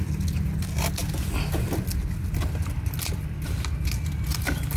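Hand pruning shears snipping small side shoots off a bougainvillea trunk: a few sharp, separate clicks of the blades closing.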